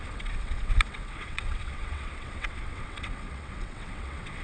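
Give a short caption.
Wind rushing over a helmet-mounted action camera's microphone with a low rumble as the bicycle rolls over pavement and a dirt trail.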